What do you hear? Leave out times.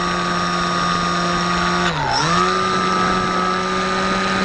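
Bixler v1.1 RC plane's electric motor and propeller whining steadily, heard close up from the camera on board the plane.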